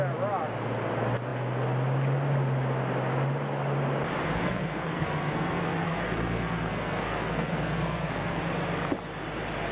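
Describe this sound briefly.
Jeep Scrambler engine running as it works through a rushing creek.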